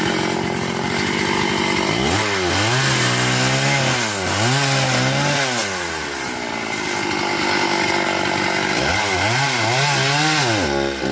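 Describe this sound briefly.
STIHL MS381 two-stroke chainsaw cutting through a fallen sengon log.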